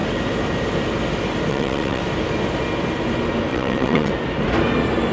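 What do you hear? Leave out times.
Scania L113CRB bus's 11-litre six-cylinder turbo CNG engine, heard from inside the passenger cabin while the bus is under way.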